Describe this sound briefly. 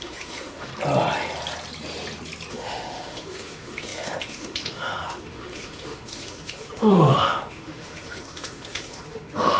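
Water running from a bathroom basin tap, with about half a dozen louder splashes and breaths as a man washes his face.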